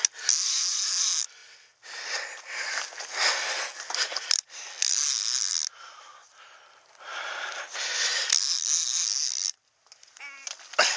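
A person breathing hard and noisily close to the microphone, in rushes of one to two seconds with short pauses between, from the exertion of fighting a large hooked fish. A brief run of fast ticks comes near the end.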